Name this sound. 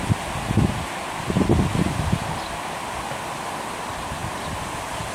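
wind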